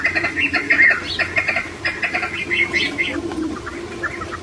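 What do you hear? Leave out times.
A flock of see-see partridges calling continually: a busy chatter of short, high calls.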